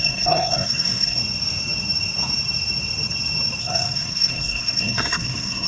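Steady high-pitched insect drone, with two short falling squeaks about half a second and four seconds in, and a brief burst of clicks about five seconds in.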